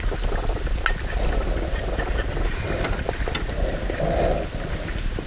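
Canoe paddles pulling through calm water in soft swishes every second or so, with one sharp knock about half a second in.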